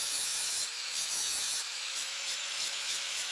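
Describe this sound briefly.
Electric grinder with a sanding wheel running against steel, smoothing the burred plasma-cut edges of metal brackets clamped together.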